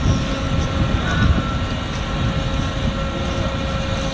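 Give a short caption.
Docked roll-on/roll-off ferry's engines and generators running steadily: a low rumble with a steady hum over it.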